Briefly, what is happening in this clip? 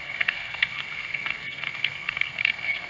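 Model train running along the layout track: a steady high whine with rapid, irregular clicking of the wheels over rail joints and points.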